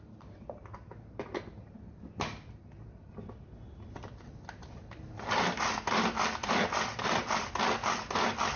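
Red amaranth leaves rustling as they are pushed into a hand-operated vegetable chopper, with a few knocks as its lid goes on. About five and a half seconds in, the chopper is worked hard, a loud, even clatter of about four strokes a second as its blades cut through the leaves.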